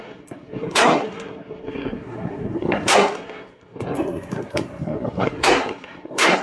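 AR-15 rifle firing five single shots at irregular intervals, each sharp crack trailing off into echo.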